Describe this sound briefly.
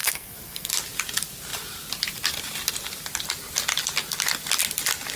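Small plastic candy wrapper crinkling in a child's hands as it is worked open, a rapid, irregular run of faint crackles.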